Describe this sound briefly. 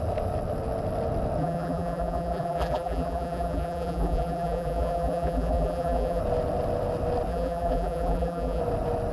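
Trek Top Fuel 9.8 full-suspension mountain bike coasting downhill on a paved and gravel lane: steady rolling noise with a buzz whose pitch drifts slowly with speed. A few sharp knocks from bumps are heard.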